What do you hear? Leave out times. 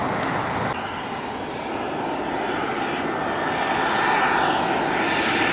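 Bombardier Global Express business jet's twin rear-mounted Rolls-Royce BR710 turbofans passing on approach.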